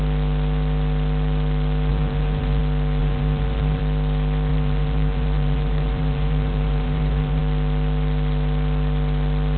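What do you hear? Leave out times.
Steady electrical mains hum with a layer of hiss, unchanging throughout: interference in the recording, with no sound of the passing boats coming through.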